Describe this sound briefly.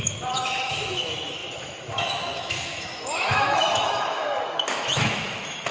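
Badminton rally: repeated sharp racket strikes on the shuttlecock, echoing in a large sports hall, mixed with players' and spectators' voices.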